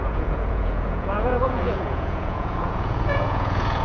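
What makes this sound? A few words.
traffic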